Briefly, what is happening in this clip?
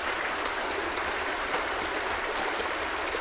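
Steady rushing noise of flowing water, with faint scattered clicks.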